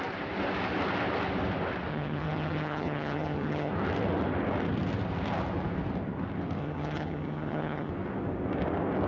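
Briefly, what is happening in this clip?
Jet engines of a formation of four fighter jets flying overhead: a loud, rough roar that swells and ebbs.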